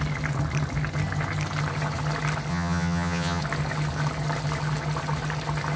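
Spicy chicken broth bubbling as it simmers in an aluminium wok, a steady crackle of small pops over a constant low hum. The sauce is being cooked down to reduce.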